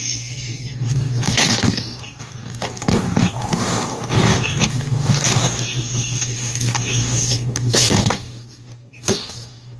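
Scattered knocks and taps a second or two apart, with soft rustling from toys being handled against the wooden bed frame, over a steady low hum that stops about seven and a half seconds in.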